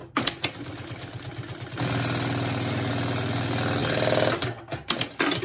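Consew 2206RB-14-7-DD direct-drive walking-foot lockstitch machine sewing: it starts at a slower stitch rate, then about two seconds later steps up to a steady fast run, the programmed soft start giving way to full speed under a hard press on the pedal. It winds down with a few sharp clacks and stops near the end.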